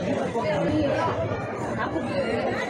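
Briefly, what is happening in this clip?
Many people chatting at once: overlapping conversations from several groups, a steady hubbub of voices.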